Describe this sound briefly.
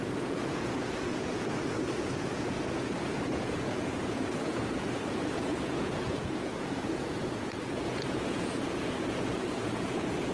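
Steady outdoor rushing noise, like wind or distant flowing water.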